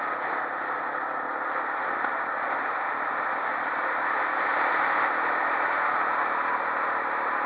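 Steady onboard noise of a quad bike riding on a paved lane: a dense rush of wind and road noise with rattling and engine underneath, swelling a little about halfway through.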